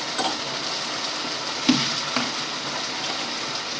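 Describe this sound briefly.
Chicken wings frying in a pan with a steady sizzle, with a few sharp clinks of a cooking utensil against the pan.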